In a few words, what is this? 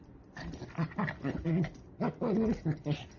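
dog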